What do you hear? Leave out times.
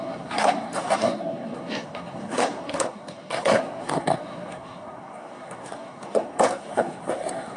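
Skateboards rolling on concrete, their wheels making a steady rumble, broken by many sharp clacks of boards hitting the ground.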